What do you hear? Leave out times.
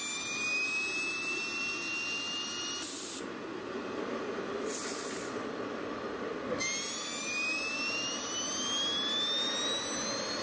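Homemade RC turbofan engine starting on propane gas.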